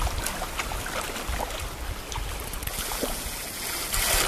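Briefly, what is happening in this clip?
Steady rush of a flowing river.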